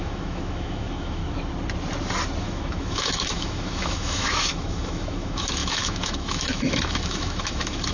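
Paper and plastic food wrapping rustling and crinkling as a hand rummages through it, in a few short bursts about three and a half seconds in and again near the end, over a low steady background rumble.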